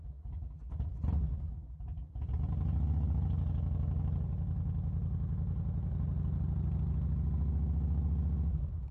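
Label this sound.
motorcycle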